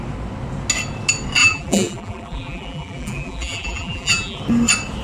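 Metal fork clinking and tapping against a ceramic bowl of beaten egg as the froth is skimmed off: about eight light, irregular clinks starting about a second in, the loudest at about two seconds.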